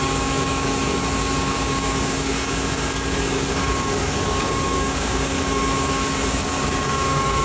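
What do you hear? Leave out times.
Makino KE55 CNC vertical mill powered up and standing idle with no cutting: a steady hum with a held high whine and a lower drone over an even hiss.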